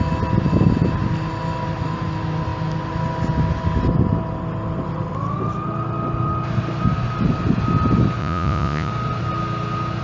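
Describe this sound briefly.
A 2009 Dodge Ram 5500 bucket truck's 6.7 L turbo-diesel running, with a steady whine that steps up in pitch and back down several times.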